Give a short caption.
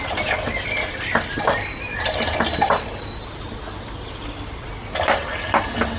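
Glass bottles clinking against each other and against a steel mixing bowl, with liquid sloshing as beer is shaken through a sauce bottle to rinse it out.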